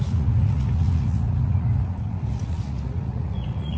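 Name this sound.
engine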